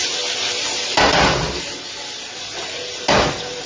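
Ravioli sizzling in a frying pan with butter, pancetta and a splash of pasta water, with sharp knocks from the pan: two close together a little over a second in and one more past three seconds.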